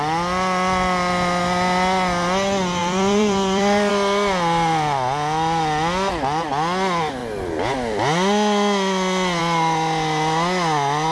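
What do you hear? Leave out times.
Stihl MS 200T top-handle two-stroke chainsaw cutting into a cottonwood limb at full throttle, its pitch sagging and recovering as the chain bites.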